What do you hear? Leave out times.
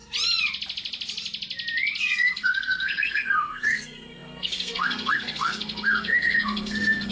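High-pitched animal calls.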